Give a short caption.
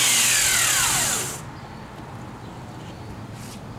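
Corded electric angle grinder grinding rust and old paint off a steel caboose roof: harsh grinding noise over a steady high whine.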